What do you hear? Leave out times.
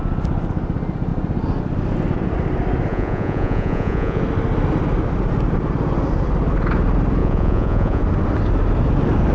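Honda Biz small single-cylinder four-stroke motorcycle running steadily while riding in traffic, under a constant rumble of wind on the camera microphone.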